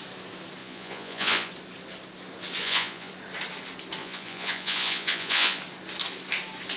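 Plastic wrapping crinkling and rustling in irregular bursts as it is pulled off the metal legs of a charcoal barbecue, loudest a little past halfway, over a steady low hum.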